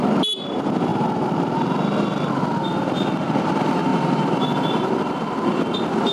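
Steady engine and traffic drone in dense city traffic heard from a motorcycle, with a city bus running right alongside. A faint wavering whine runs through it, with a few short high-pitched peeps.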